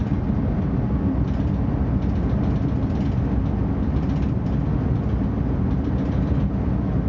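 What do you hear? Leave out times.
DB Class 633 PESA Link diesel multiple unit on the move: a steady, unbroken train running noise with most of its weight in a low drone of engine and wheels on rail.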